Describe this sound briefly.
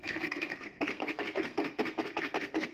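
Crispy fried pork cracklings with kumquat halves being shaken in a container, a dense rattling clatter of hard pieces knocking against each other and the container walls.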